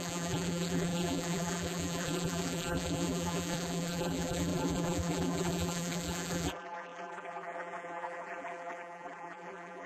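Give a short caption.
Loud steady rushing of floodwater running across a street, with wind buffeting the phone microphone.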